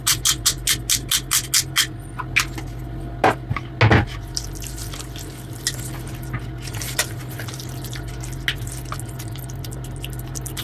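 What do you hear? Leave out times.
Kitchen handling sounds: a silicone spatula stirring and scraping batter in a plastic mixing bowl, with scattered knocks and clinks.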